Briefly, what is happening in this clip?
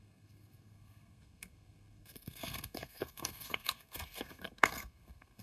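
Toy packaging being handled and opened by hand: several bursts of rapid rustles and clicks, with short quiet gaps between them.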